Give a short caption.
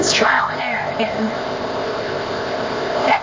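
ShopBot CNC router running with a steady whirring hum.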